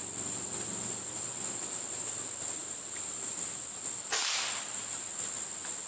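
A single shot from a Beeman RS2 spring-piston air rifle firing a .22 pellet: one sharp, pretty loud crack about two-thirds of the way in, over a steady high-pitched insect drone. A much fainter click comes near the end.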